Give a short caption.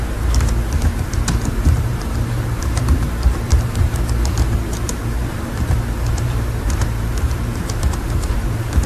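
Computer keyboard being typed on: irregular keystroke clicks in short runs, over a steady low hum.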